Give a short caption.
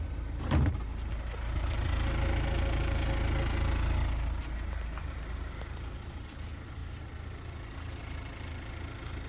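2006 Kia Sportage's four-cylinder CRDi diesel idling steadily.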